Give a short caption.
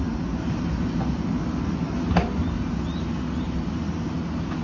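JCB backhoe loader's diesel engine running steadily under load as the backhoe arm digs and swings. A few short, sharp knocks from the bucket and arm come through it.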